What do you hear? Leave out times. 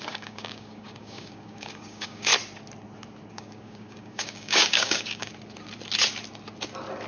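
Aluminium foil wrapper crinkling and rustling as it is handled.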